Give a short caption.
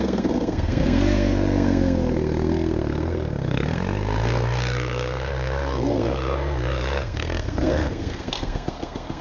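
Off-road dirt bike engines running, one revved up and down in repeated rising and falling blips over a steady low engine note.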